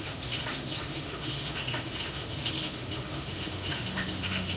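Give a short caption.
Breaded coconut shrimp frying in hot oil: a steady sizzle with fine crackles.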